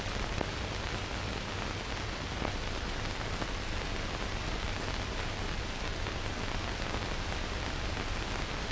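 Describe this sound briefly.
Steady hiss with a low hum and about eight sharp, irregularly spaced clicks: the surface noise of a silent newsreel's blank soundtrack, with no programme sound on it.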